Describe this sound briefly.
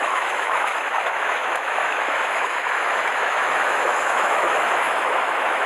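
Sea surf washing against the rocks: a steady, even hiss of moving water.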